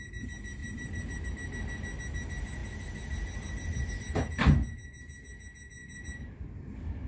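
Inside a class 350 Desiro electric multiple unit on the move: a steady low rumble of the running train with a steady high-pitched whine that cuts off about six seconds in. A single loud thump comes a little under four and a half seconds in.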